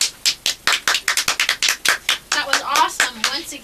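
A few people clapping, the claps sharp and separately audible, with voices joining in over them from about halfway through.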